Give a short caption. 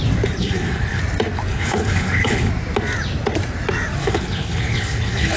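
Cleaver chopping a mahi-mahi fillet into chunks on a wooden log chopping block.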